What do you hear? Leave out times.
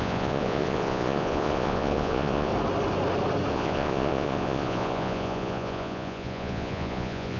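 AH-64 Apache attack helicopter flying past, its rotors and twin turbine engines loud and steady throughout, with engine tones that shift in pitch as it moves.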